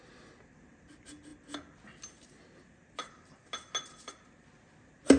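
Sharp metal clinks and taps as a piston is worked by hand down through a tapered ring-loading sleeve into a Detroit Diesel 6-71 cylinder liner, with one much louder knock near the end.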